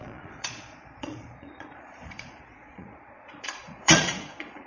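Metal connecting rod and frame bracket of a home fitness machine clicking and knocking against each other as the rod is fitted onto the frame head, a few scattered knocks with the loudest about four seconds in.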